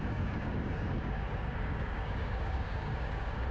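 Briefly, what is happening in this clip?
Road bike racing at speed: a steady rush of wind and tyre noise with a steady whir running through it, heard on the rider's action camera.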